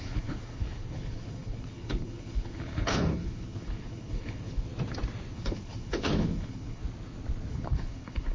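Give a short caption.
Cargo van doors being shut.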